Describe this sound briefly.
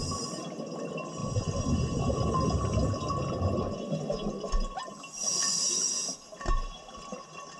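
Scuba diver breathing underwater through a regulator.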